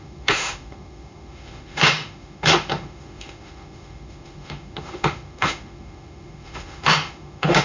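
Irregular sharp taps and knocks, about seven of them with the loudest about two seconds in and near the end, from hands and a knife working small bell peppers over a stainless steel colander as they are de-seeded and cut.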